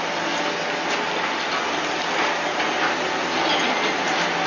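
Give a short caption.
Two hydraulic excavators, one a Kobelco, running steadily while their bucket and demolition attachment clank and scrape through concrete rubble and scrap metal, with repeated knocks over a steady machine hum.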